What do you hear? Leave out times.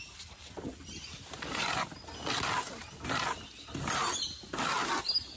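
A plastic rake scraping straw and muck across a muddy dirt floor.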